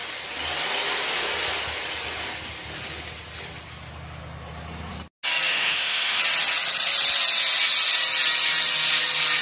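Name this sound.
jigsaw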